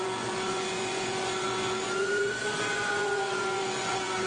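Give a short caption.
Router in a router table starting up and running at full speed, its bit cutting a rabbet along the edge of a plywood panel: a steady high whine that wavers slightly in pitch a couple of times.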